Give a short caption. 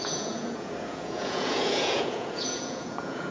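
Chalk drawing long strokes on a blackboard: three drawn-out scraping strokes, with a few light taps of the chalk between them.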